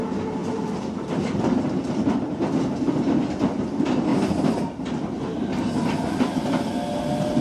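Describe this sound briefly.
Interior running sound of an Osaka Metro 66 series electric train pulling away and gathering speed.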